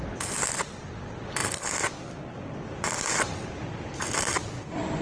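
Electric stick-welding arc crackling in four short bursts, about once every second and a quarter, as weld is built up on a broken bolt stub in a cylinder block so the bolt can be pulled out. A steady low hum starts near the end.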